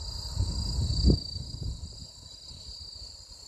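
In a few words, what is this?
insects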